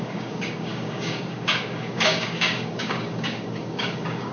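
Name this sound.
dog claws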